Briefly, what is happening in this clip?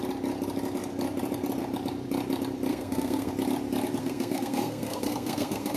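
Small engine on a prototype unmanned ground vehicle running steadily with a rattly edge as the vehicle drives.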